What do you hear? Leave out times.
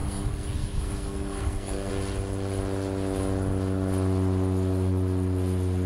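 Cessna 208 Caravan's single PT6A turboprop at takeoff power during the takeoff roll.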